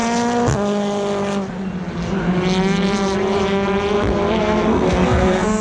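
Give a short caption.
BTCC touring cars accelerating one after another out of the Druids hairpin. Their 2.0-litre turbocharged four-cylinder engines rev up through the gears, over and over, each rising note cut off by an upshift.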